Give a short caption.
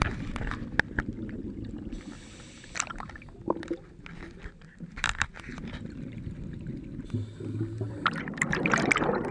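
Scuba breathing heard through an underwater camera housing.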